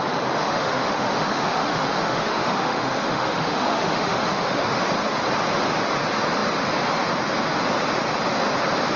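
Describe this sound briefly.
Spokane River pouring over the Monroe Street Dam spillway and crashing onto the rocks below: a steady, loud rush of falling water.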